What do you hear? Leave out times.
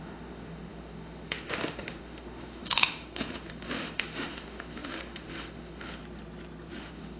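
Someone biting into and chewing crunchy Takis rolled tortilla chips.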